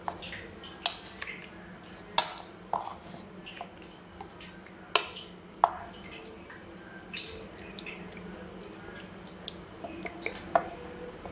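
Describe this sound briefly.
Scattered clicks and light clinks of a metal spoon against a ceramic plate as marinated chicken pieces are turned in lime juice.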